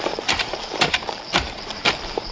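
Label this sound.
chopping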